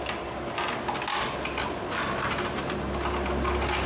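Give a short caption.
Irregular light clicks and taps of hard plastic from a Toyota Camry power window master switch assembly being handled and put back together by hand.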